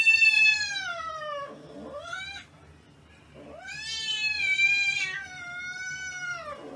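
Cat meowing: two long drawn-out meows, each falling in pitch at its end, with a short rising meow between them.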